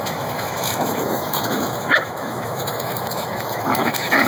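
Young Shih-poo puppy yipping: one short, sharp, high yip about two seconds in, and a few softer yips near the end.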